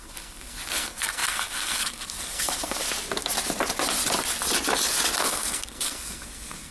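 Paper rustling and crinkling as the pages of a book are handled and turned, a dense run of dry crackles starting about half a second in and stopping about a second before the end, loudest near the end of the run.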